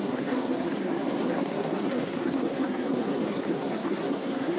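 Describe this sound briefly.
A small river flowing, its water splashing steadily around snags in the current.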